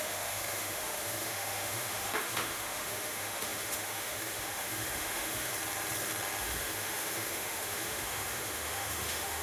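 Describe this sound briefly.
KitchenAid Artisan stand mixer running steadily on a low speed, its motor and gears whirring as the beater turns through creamed butter and sugar.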